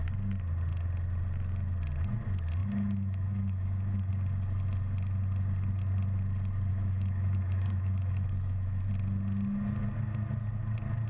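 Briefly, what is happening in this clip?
Kawasaki Ninja 650R's parallel-twin engine running steadily while riding at cruising speed, heard from on the bike with wind noise over the microphone.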